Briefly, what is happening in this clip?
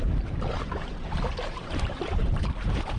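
Wind rumbling on the microphone over water sloshing and splashing as a snorkeler kicks her fins at the surface beside the sailboat's hull.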